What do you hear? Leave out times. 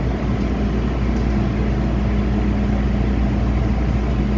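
Interior running noise of an MTR M-Train electric multiple unit pulling into a station.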